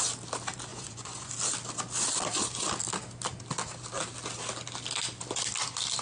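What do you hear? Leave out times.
Plastic packaging being crinkled and torn open to get at the Beyblade's parts: irregular rustling and crackling.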